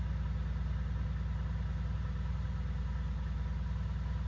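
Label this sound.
car engine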